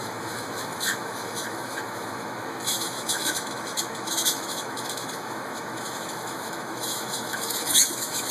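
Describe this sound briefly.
Hobby RC servo motors in a small robot arm chattering and whirring in short, faint spurts as the arm moves, over a steady background hiss.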